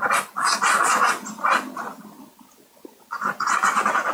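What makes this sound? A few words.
pastel stick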